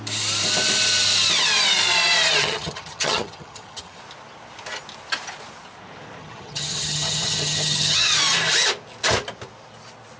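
Cordless drill/driver driving screws into wood in two runs of about two seconds each, the motor's pitch dropping as each screw tightens. Each run is followed by a sharp knock.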